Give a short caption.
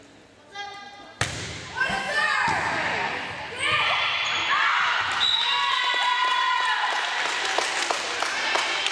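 A volleyball rally in an echoing gym: players calling and spectators shouting and cheering, with the ball's hits and bounces coming through as sharp thuds.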